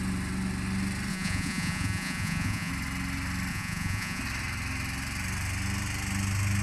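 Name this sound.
lawn mower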